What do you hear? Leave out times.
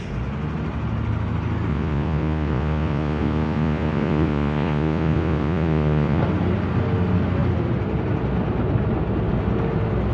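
Diesel engines of a dirt-laden dump truck and an excavator running hard under load while the stuck truck is worked free.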